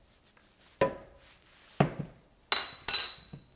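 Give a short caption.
Cookware knocking and clinking while soaked wheat and lentils are tipped from a wooden bowl into a pan of water: about six separate sharp knocks.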